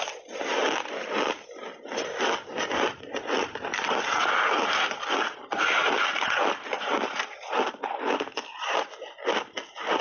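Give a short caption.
Close-miked chewing of a big mouthful of refrozen crushed ice: dense, irregular crunching that goes on without a break.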